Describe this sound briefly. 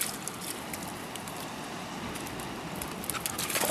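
Seawater sloshing and trickling among shore rocks and rock pools.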